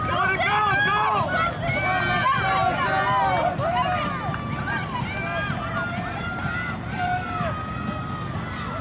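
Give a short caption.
Spectators shouting encouragement to runners passing on the track, several voices overlapping.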